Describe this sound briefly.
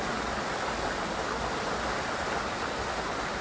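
Steady outdoor background noise with two short, high calls.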